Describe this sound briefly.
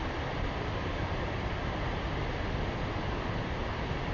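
Large waterfall pouring into a gorge.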